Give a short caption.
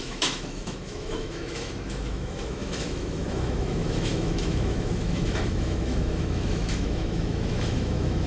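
Double-decker bus engine running, heard from inside the lower deck as the bus pulls away.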